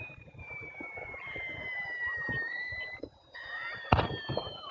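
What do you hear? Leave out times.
Fireworks at night.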